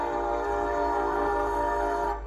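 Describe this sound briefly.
Union Pacific freight locomotive's air horn sounding a series of long blasts with one short one, the grade-crossing warning as it approaches.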